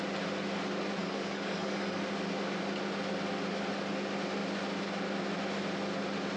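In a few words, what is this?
welder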